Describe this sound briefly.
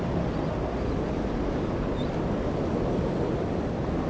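Wind buffeting the microphone over rushing waves and surf, with a boat engine running low underneath.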